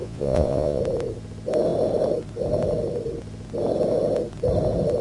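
Tubular bronchial breath sounds heard through a stethoscope: three breaths, each an inspiration, a short pause, then an expiration as long as or longer than the inspiration. This high-pitched bronchial breathing is heard classically in lobar pneumonia, where the lung is solidified but some bronchi stay open.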